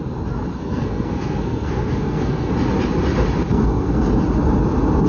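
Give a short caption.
SEPTA Broad Street Line subway train (Kawasaki B-IV cars) pulling into the station, its wheels and running gear rumbling and growing steadily louder as it comes alongside.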